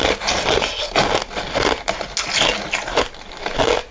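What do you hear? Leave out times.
A person biting and chewing clear ice cubes: a continuous run of sharp, crisp crunches and cracks.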